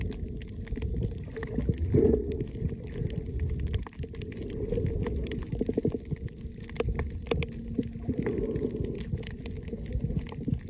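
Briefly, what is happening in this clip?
Muffled underwater water noise from a microphone held underwater.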